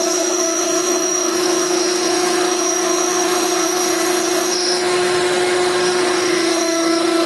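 2.2 kW water-cooled CNC spindle running at speed under VFD control while cutting wood: a faint, steady whine with higher overtones over a light hiss.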